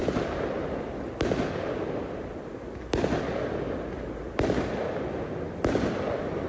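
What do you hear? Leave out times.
Aerial firework shells bursting.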